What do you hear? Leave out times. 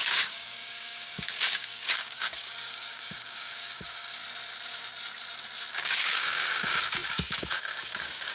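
Small battery motors and plastic gears of toy trains whirring as two engines shove head-on against each other.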